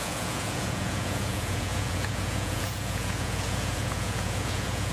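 Big-block Chevrolet V8 running on an engine dynamometer, holding a steady speed with no revving.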